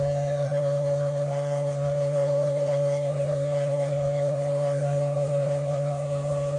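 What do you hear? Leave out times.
Small DC motor of a homemade bottle-and-cardboard vacuum cleaner running with a steady whine while it sucks up paper scraps.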